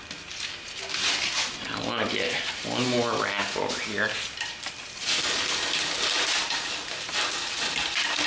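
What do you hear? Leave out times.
Danish paper cord being pulled through the woven seat: a dry rasping rustle that swells and fades in repeated long pulls.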